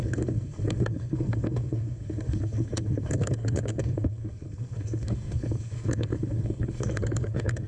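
Footsteps and the knocking and rattling of a canoe and gear carried overhead on a portage trail, over a steady low rumble. The clicks come irregularly, in small clusters.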